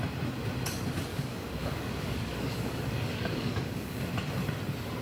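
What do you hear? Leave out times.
Loaded container wagons of a freight train rolling past: a steady rumble of steel wheels on rail, with a few sharp clicks scattered through it.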